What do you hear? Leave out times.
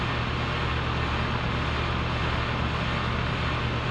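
A compressor running steadily: a constant low hum with an even rushing noise over it, unchanging throughout.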